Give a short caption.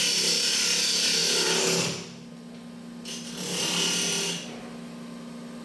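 Wood lathe spinning a walnut blank while a turning tool is pressed against the wood in repeated passes.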